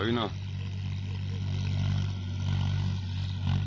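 Steady low hum of an idling engine, even in pitch throughout, with a man's voice briefly at the very start.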